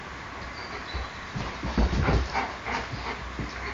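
Two wolfdogs, an adult and a pup, play-wrestling on a rug: soft scuffling and bumping of paws and bodies, with a dull thump about two seconds in.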